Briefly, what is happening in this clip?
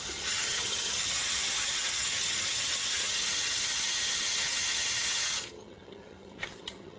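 Handheld power drill boring holes into a metal plate on an RC car chassis, running steadily in three bursts.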